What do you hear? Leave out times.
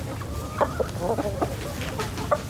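Chickens clucking.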